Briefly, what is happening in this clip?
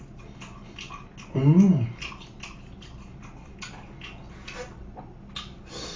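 Close-miked wet chewing and lip-smacking of sauce-dipped slices of raw beef, a string of small moist clicks and smacks.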